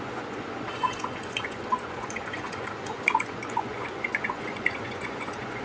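Blended apple juice pouring and dripping through the strainer cap of a portable bottle blender into a drinking glass, a run of small, irregular drips over a steady trickle.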